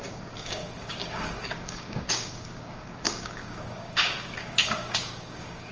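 Close-miked eating of fried chicken: a string of crisp, sharp bites and crunches, about six of them, the loudest about two seconds in, with chewing between them over a steady low hum.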